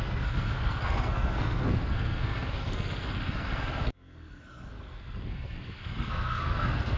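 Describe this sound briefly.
Motorcycle riding on a rough gravel road, its engine running under a steady low rumble of wind on the microphone.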